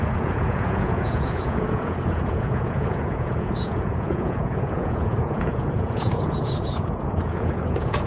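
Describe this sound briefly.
Steady chorus of crickets in the grass, a continuous high trill, over a faint low rushing background, with a few faint clicks scattered through.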